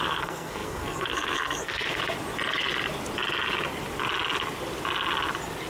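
Great white egret (great egret) calling: a harsh, rasping croak repeated about seven times, each call about half a second long.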